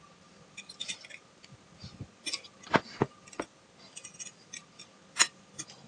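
Metal fork clinking and tapping against a ceramic plate and a glass dish while moving small soaked foam cubes: a scatter of light irregular clicks, the sharpest about two and a half seconds in and again about five seconds in.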